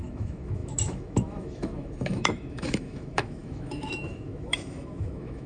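Light clinking and tapping of glass, crockery and cutlery being handled, a series of scattered sharp knocks, with a brief high tone about three and a half seconds in.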